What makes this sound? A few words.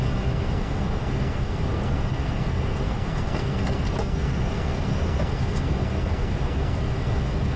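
aircraft air conditioning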